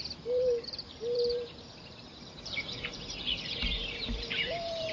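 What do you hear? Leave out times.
Birds.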